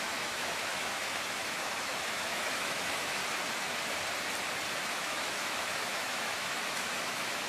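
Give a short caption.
Heavy rain falling steadily, an even hiss that holds at the same level throughout.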